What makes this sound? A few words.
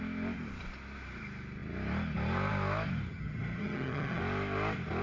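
ATV engine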